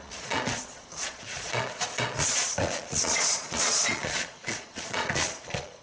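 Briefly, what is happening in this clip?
Hands mixing and kneading wholemeal pizza dough in a glass bowl: quick rubbing and scraping strokes against the bowl.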